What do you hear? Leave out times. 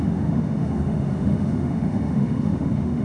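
Homemade naturally aspirated propane forge burner running with a steady low rush of flame, turned low on its gas pressure.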